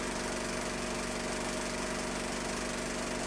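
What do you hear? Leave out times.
A steady mechanical whirr with a constant hum, unchanging throughout, with no rise, fall or separate events.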